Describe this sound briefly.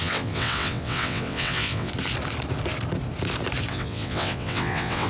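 Trading-card packaging being handled: irregular crinkling and rustling with a few sharper tearing sounds, as wrappers and cards are moved about.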